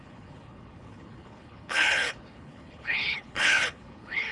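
A crow cawing four times: the first caw comes about two seconds in, and three more follow in quick succession near the end.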